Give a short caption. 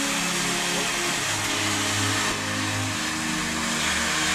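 Steam locomotive 241-A-65 blowing steam from its cylinder drain cocks in a loud, steady hiss, with low droning tones underneath that change pitch now and then.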